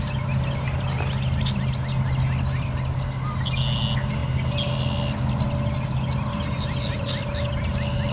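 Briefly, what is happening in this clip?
Wild birds calling at dawn.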